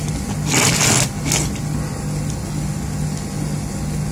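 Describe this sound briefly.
Small tools, a soldering iron and a power-supply circuit board being handled on a workbench while a replacement fuse is fitted.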